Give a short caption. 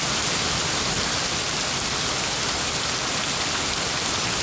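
Heavy rain falling steadily, an even hiss of water.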